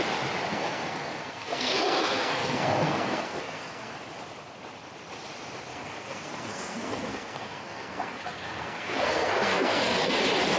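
Small waves washing onto a sandy shore of a calm sea, a soft rush that swells about one and a half seconds in, eases off, and swells again near the end.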